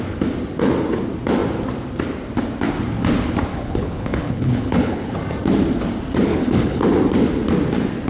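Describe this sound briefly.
Heavy battle ropes whipped in alternating waves, slapping the rubber gym floor in a fast, continuous run of slaps.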